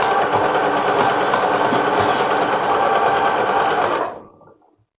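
Bernette b38 computerized sewing machine stitching at a steady speed through lace fabric, stopping just past four seconds in.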